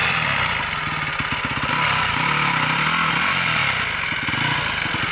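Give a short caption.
Off-road dirt bike engine running steadily.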